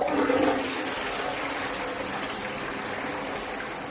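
Water gushing on suddenly, loudest in its first moments, then settling into a steady rush of running water.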